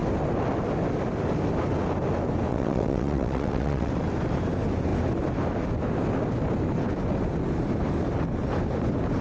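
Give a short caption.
Heavy wind buffeting on the microphone of a moving motorbike, over the steady hum of its engine and the surrounding road traffic.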